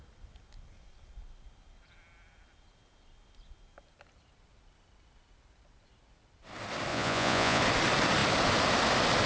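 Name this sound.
river rapids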